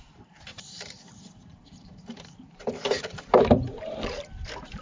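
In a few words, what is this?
water splashing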